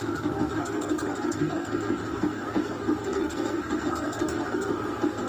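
A steady, low background hum with no speech.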